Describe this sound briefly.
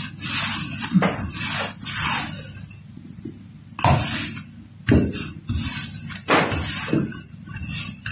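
Wooden rolling pin rolled back and forth over a thick sheet of dough on a silicone baking mat.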